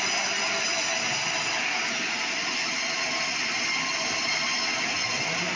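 Large band-saw mill running, its vertical blade ripping lengthwise through a log as the carriage feeds it past: a steady, dense sawing noise.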